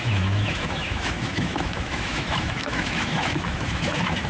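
Nylon tie-down strap being handled and knotted around a kayak on a roof rack: rustling webbing with scattered light clicks and taps.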